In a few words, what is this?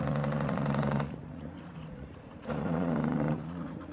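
truck engine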